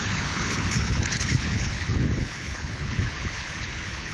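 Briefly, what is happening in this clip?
Street traffic noise.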